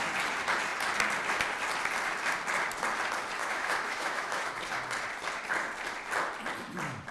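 Audience applauding: dense, many-handed clapping that tails off near the end.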